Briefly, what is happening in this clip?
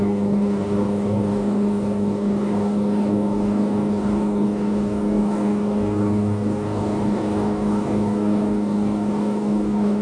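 Outboard motor driving a rigid inflatable boat at speed, a steady engine drone with water rushing past.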